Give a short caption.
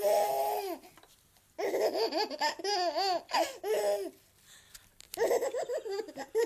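Five-month-old baby laughing in bouts of high-pitched giggles and squeals.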